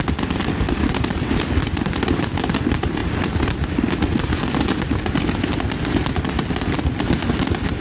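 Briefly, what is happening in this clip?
Fireworks display at full intensity.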